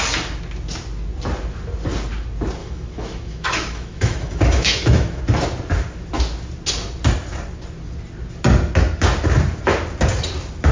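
Soccer ball being worked with quick foot touches on a concrete floor: irregular soft taps of ball and sneakers, a few a second, with a few sharper knocks.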